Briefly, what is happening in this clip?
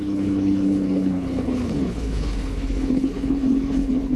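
2015 Sea-Doo GTX jet ski running under throttle with water rushing past the hull.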